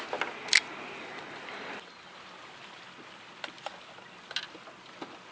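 Fishing rod and reel being handled: a few sharp clicks in the first second, then scattered light ticks over faint water lapping.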